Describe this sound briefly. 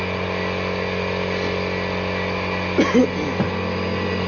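Electric air pump running with a steady hum, pumping air into the side tube of an inflatable boat to bring it up to pressure.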